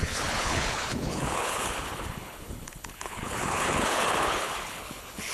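Sea surf washing onto a sand beach, swelling about three and a half seconds in and again near the end, with wind rumbling on the microphone.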